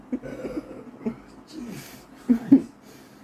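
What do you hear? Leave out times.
A woman stifling laughter behind her hand: short breathy giggles in bursts.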